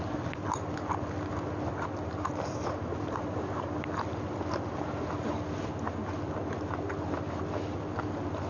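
Close mouth sounds of people eating rice and fried fish with their hands: scattered wet clicks and smacks of chewing, the sharpest about half a second in, over a faint steady hum.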